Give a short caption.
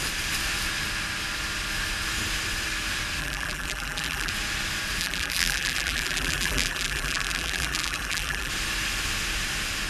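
Ski-Doo snowmobile engine running along a trail under a heavy rush of wind noise.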